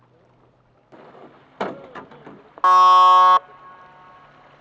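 A single short, loud horn blast about two and a half seconds in, a race signal at the lap gate, with a brief loud clatter a second before it.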